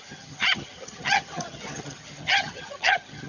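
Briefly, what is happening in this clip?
A dog barking repeatedly.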